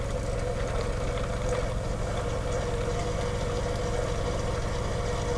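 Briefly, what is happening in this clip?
Chulux single-serve K-Cup coffee maker brewing: its pump hums steadily at a fixed pitch over a low drone.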